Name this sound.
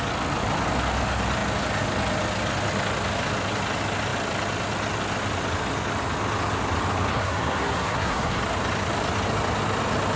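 truck engine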